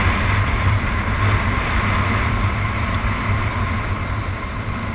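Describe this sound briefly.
Airflow rushing over a camera microphone on a paraglider in flight: a steady low wind rumble.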